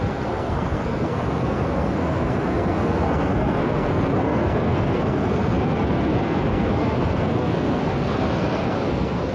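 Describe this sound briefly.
Ocean surf breaking and washing up on a beach.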